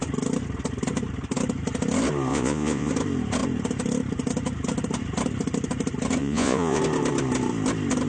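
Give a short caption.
Freshly rebuilt Buran snowmobile engine, a two-cylinder two-stroke, test-run on a stand.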